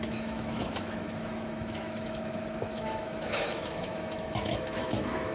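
Small vertical waste baler's hydraulic pump motor running with a steady hum while the machine compresses waste, with three sharp knocks close together about four and a half seconds in.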